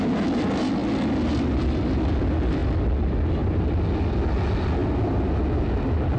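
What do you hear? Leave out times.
Jet noise of a HAL Tejas fighter's F404 turbofan as it flies a display pass.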